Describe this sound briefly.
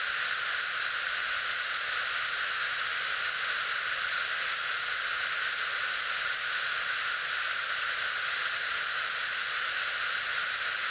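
Rushing water of a cascading woodland waterfall running high.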